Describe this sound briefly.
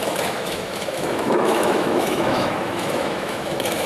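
Tournament hall ambience.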